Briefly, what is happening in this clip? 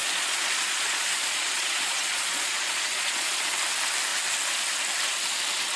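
Thick bacon frying in its own fat on an electric griddle set to 425°F: a steady, loud sizzle.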